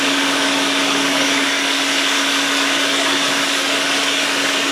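Tourist boat's motor running steadily: a constant hum over an even wash of noise.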